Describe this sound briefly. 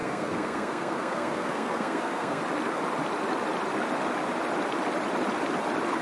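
A shallow river flowing over rocks, making a steady, even rushing sound.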